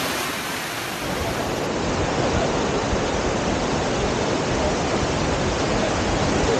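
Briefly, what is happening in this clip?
River rapids rushing: a steady, even roar of white water.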